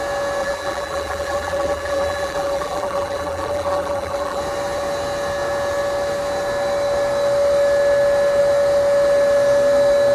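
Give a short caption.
Electric paint sprayer's motor running steadily with a constant whine over an airy hiss while paint is sprayed.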